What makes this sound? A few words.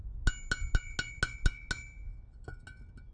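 hammer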